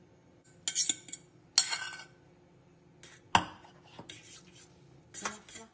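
A metal spoon scraping and clinking against a ceramic bowl and a stainless steel tray as batter is scraped out onto squid. There are clattering scrapes about a half and one and a half seconds in, one sharp clink just before the middle that is the loudest, and a last clatter near the end.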